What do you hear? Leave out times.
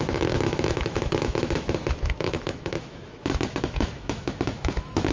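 Fireworks finale.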